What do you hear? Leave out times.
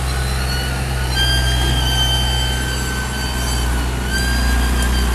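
Ghazi 65 hp tractor's diesel engine running hard under load, pulling a trolley piled with sugarcane.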